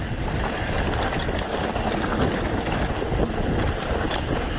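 Wind rushing over the camera microphone as a mountain bike rolls fast down a dirt trail, its tyres rumbling over the ground and the bike rattling and clattering with frequent short knocks over roots and rocks.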